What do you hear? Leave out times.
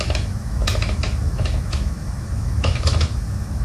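Keypad buttons of a Polycom VVX 411 desk phone being pressed: faint plastic clicks in small quick runs of two to four, as letters are entered by pressing the number keys repeatedly.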